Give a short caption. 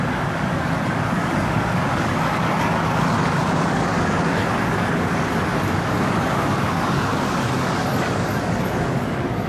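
EMD F7A diesel locomotive with its 16-cylinder EMD 567 engine running steadily as it hauls a passenger train past.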